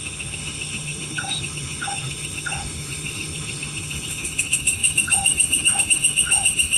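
Night insects chirping in a steady high chorus. About four seconds in, a louder pulsing trill sets in at several pulses a second. Faint short calls repeat every half second or so underneath.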